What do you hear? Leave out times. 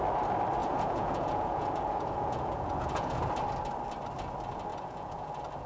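Car driving noise from the engine and road, picked up inside the cabin by a dashboard camera, fading steadily as the car slows, with scattered light ticks and clicks.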